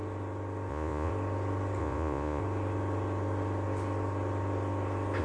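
Steady low electrical hum with a strong deep tone and a row of overtones above it. Two faint ticks come in the second half.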